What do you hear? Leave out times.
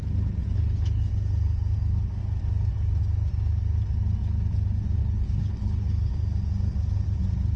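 Cessna 172 engine idling, heard from inside the cabin during the landing rollout: a steady low rumble.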